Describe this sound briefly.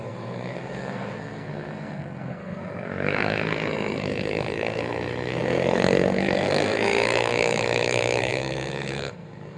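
Racing ATV (quad) engines revving hard around a dirt flat track, pitch rising and falling through the turns.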